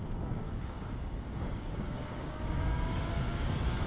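Heavy wind rush on the microphone of a moving motorcycle, with the Suzuki B-King's 1340 cc inline-four engine faintly rising in pitch as it accelerates. The noise grows louder about two and a half seconds in.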